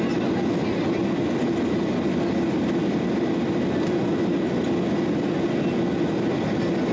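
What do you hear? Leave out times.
Steady, loud cabin noise inside a Boeing 737-800 in flight: a low rumble of its CFM56-7B engines and airflow, heard through the cabin, holding even.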